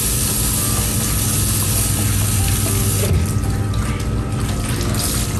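Tap water running into a ceramic bathroom sink while a wet microfibre cloth is rinsed and squeezed under the stream, with one sharp knock about three seconds in.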